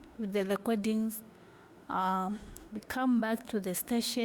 IT teaching room, Sinazongwe Primary School, Sinazongwe, Zambia - Nosiku living and adjusting her dreams...
Nosiku Dorothy Mundia was one of only very few young women who came to join our ZongweFM training and broadcasts; and she was the only one to stay long enough for us to achieve quite some work together… in this excerpt from our first recording together, she tells us about the sports programme she does with recordings from the very nearby local pitch…
We recorded the interview in the IT class room next to the Zongwe FM studio after one of my first training sessions with Zongwe team in June 2018. The radio transmitter is housed in this room; that’s the white noise in the background.